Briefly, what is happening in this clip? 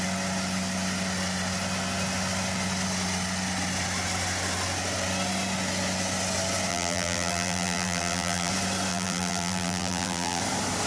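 Kubota rice combine harvester's diesel engine running steadily under working load as it cuts rice.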